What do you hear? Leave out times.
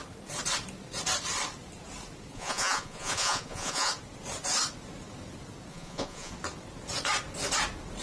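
Kitchen knife slicing and dicing a peeled tomato on a bamboo cutting board.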